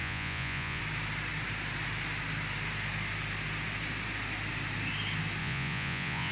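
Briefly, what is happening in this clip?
Electric inflatable blower running steadily, a continuous low hum with rushing air, keeping an inflatable slide inflated.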